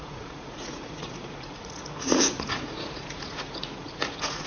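Close-up eating of a forkful of oil-dressed lettuce salad: one louder crisp bite about halfway through, with soft chewing and small wet mouth clicks around it.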